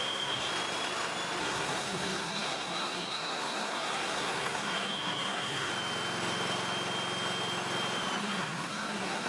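Honda four-stroke petrol engine running steadily, belt-driving a Fisher & Paykel Smart Drive washing-machine motor as a generator, with the electric arc it powers hissing and crackling. A high whine rises a little about three and a half seconds in and then falls back.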